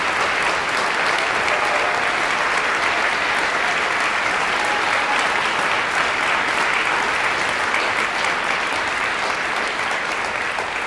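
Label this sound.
audience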